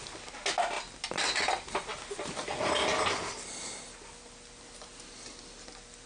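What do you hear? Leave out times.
Handling noise from fingers fitting a short piece of heat-shrink tubing over the parts on a small perfboard held in a vise.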